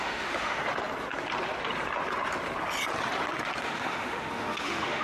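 Ice hockey practice on a rink: skate blades scraping the ice and many short sharp clicks of sticks and pucks, with a brief scraping hiss about two and a half seconds in.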